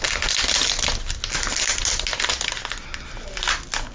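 Foil wrapper of a Pokémon trading-card booster pack crinkling in a rapid, irregular crackle as it is handled and pulled at to open it.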